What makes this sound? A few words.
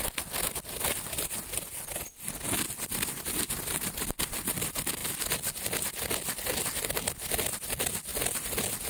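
rubbing noise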